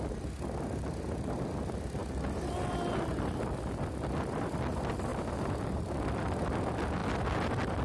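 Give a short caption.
Steady, loud rumble of travelling on the move, with wind on the microphone.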